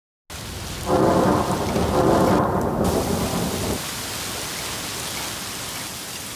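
Heavy thunderstorm rain pouring down on a street, starting suddenly about half a second in. Thunder rumbles over the rain for the first few seconds, swelling twice, then the rain goes on as a steady hiss.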